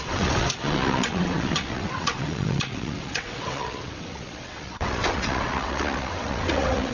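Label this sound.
mallet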